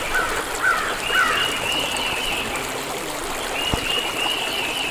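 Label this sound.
stream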